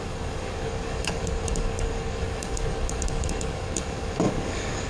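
Computer mouse and keyboard clicks, a dozen or so short irregular clicks with one louder knock about four seconds in, over a faint steady hum.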